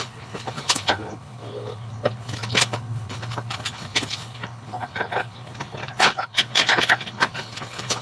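Irregular metallic clinks and clanks, like chain jangling and metal parts knocking, as an engine hanging by chains from a shop crane is worked down into a car's engine bay, with a low steady hum underneath.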